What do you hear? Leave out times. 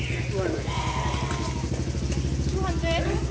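Busy street-market ambience: scattered voices of people talking.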